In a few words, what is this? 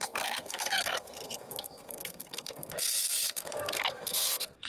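hand tools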